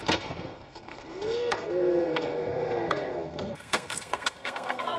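Skateboard deck and wheels striking concrete: a sharp crack about a third of a second in, more knocks at intervals, another loud smack near four seconds in and a rattle of smaller clacks after it. People's voices call out in between.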